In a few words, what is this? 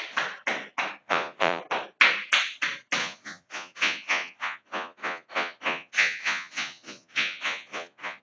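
hand slaps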